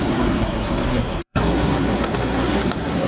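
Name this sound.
jeep engine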